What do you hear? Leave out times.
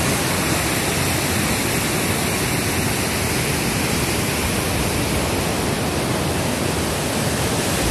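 Steady rushing of a creek and small waterfall, an even hiss of moving water.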